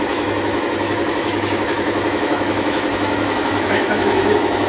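Yamaha R15 motorcycle's single-cylinder engine idling steadily with an even pulse, freshly reassembled and started after its rebuild.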